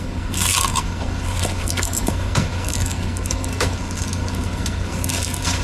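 Crackling and rustling of dry banana leaves, with scattered sharp snaps, as a hand grips and pulls at a hanging bunch of green bananas on the plant. The rustling is strongest about half a second in and again near the end.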